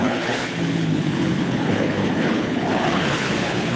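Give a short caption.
A pack of racing ATV engines running together, their pitch rising and falling as the riders work the throttles.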